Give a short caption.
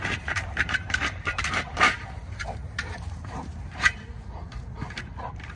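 A large American Bully dog playing with a ball on dry grass: irregular scuffing and rustling of paws and ball, with the dog's breathing.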